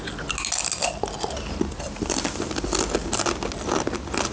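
Thin crispy long chips bitten and chewed: one loud crunching bite about half a second in, then irregular crisp crunches as they are chewed.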